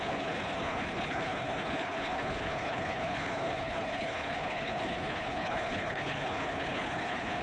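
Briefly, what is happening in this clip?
Small two-stroke engine on a motorized bicycle running steadily under way at cruising speed, over a loud rush of noise.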